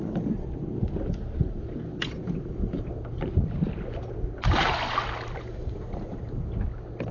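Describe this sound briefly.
Sounds aboard a bass boat on the water.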